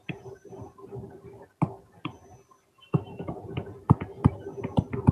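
Pen stylus tapping and scratching on a touchscreen during handwriting: a string of light clicks that comes thickest in the second half, over a faint steady hum.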